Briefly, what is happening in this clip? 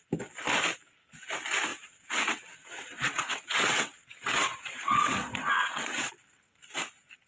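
Clear plastic cling wrap crinkling and tearing as it is cut and pulled off a cardboard pastry box, in irregular crackling bursts.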